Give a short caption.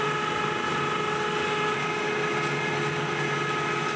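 A row of YULONG pellet mills running with their discharge conveyor, pressing rice husk into pellets. It is a loud, steady machine drone with several high steady whining tones held over it.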